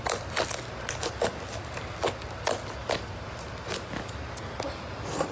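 Clear-glue and borax slime being squeezed and pulled in the hands, giving an irregular string of sharp pops and clicks, the loudest a little under three seconds in.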